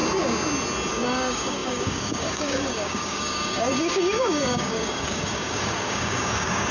a lamp post spreading glitchy noise. kids talking, trafic
Poznań, Poland, 21 December 2012